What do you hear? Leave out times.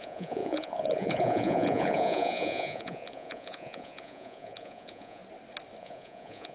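Scuba diver breathing through a regulator, recorded underwater.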